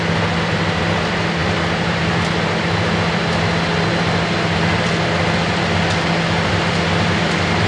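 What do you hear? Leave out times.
Fisher & Paykel AquaSmart top-load washing machine in a spin, its basket turning at speed: a steady whooshing with a constant low hum.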